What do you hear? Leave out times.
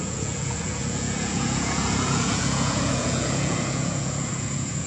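Outdoor ambience: insects trilling steadily at one high pitch over a low rumble.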